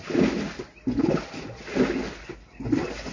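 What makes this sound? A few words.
water splashing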